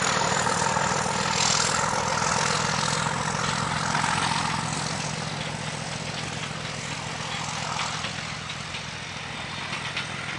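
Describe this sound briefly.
A BR Class 31 diesel locomotive's English Electric 12SVT engine working hard as it hauls a passenger train past.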